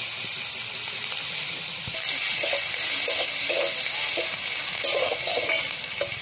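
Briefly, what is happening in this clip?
Sliced onions sizzling in hot oil in a kadai, with a metal spatula scraping and clicking against the pan as they are stirred. The sizzle slowly dies down.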